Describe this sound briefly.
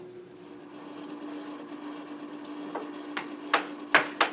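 Keys tapped on an Apple laptop's keyboard.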